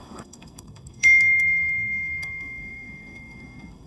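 A single bright message-notification ding about a second in, ringing on and fading away over roughly three seconds.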